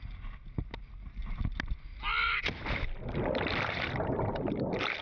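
A short yell, then a splash into a lake a little under three seconds in, followed by the churning, bubbling rush of water around the submerged camera. Before the yell, low wind rumble and a few knocks come from the rope swing and the camera's mount.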